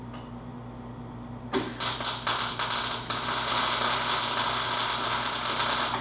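A wire-feed welder's arc crackling steadily for about four and a half seconds as a bead is laid on thin sheet steel, over a steady electrical hum that starts first and cuts off shortly after the arc stops.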